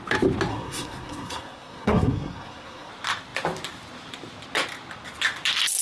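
Aerosol spray-paint can being handled: a few knocks and clatters, the loudest about two seconds in, then about a second of hissing spray near the end that cuts off suddenly.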